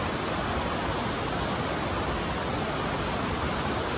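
A steady, even rushing hiss with no separate sounds in it and no change in level.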